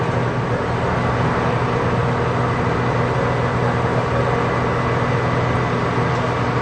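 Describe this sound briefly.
Truck-mounted crane's engine running steadily with a constant low hum, under a wash of street noise.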